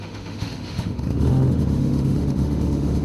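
Zolfe GTC4 sports car's engine heard at its twin exhaust tailpipes. It grows louder over about the first second and a half, then runs steadily.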